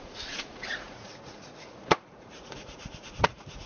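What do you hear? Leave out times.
Handling noises of a boulderer getting onto a granite boulder: rustling, small clicks and scrapes.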